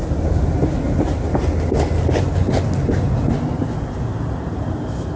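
Footsteps of a runner on a woodland dirt path: soft, even taps about two and a half a second, over a low steady rumble.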